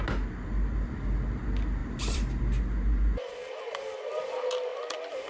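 A few light clicks and knocks of handling as a 2.5-inch SATA SSD and a screwdriver are worked over an open laptop. About halfway through, the low background hum cuts off and a faint wavering tone comes in.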